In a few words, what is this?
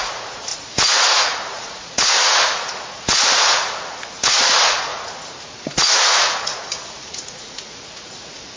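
pistol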